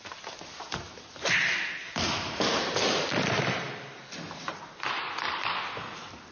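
A scuffle: a quick, irregular series of thuds and smacks from blows landing, about eight in all, the loudest about one and a half seconds in.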